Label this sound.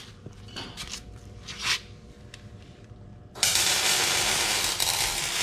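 welder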